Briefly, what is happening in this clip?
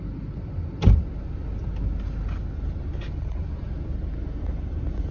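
Car driving over sand, heard from inside the cabin: a steady low rumble.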